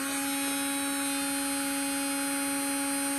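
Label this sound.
nail drill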